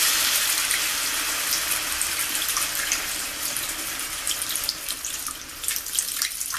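Pork chops in hot oil in a frying pan, hissing and sizzling as a little water is added. The hiss fades over several seconds, and scattered crackling pops come through near the end.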